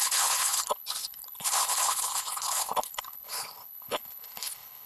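Crinkling and crackling of plastic packaging, a small clear plastic box and its bag, being handled and closed by hand, in several short bursts that fade out about three and a half seconds in.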